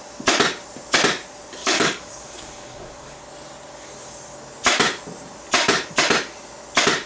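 Pneumatic upholstery staple gun firing staples through dust-cover fabric into a chair seat, one shot at a time. Each shot is a sharp click: three in quick succession, a pause of about three seconds, then about five more.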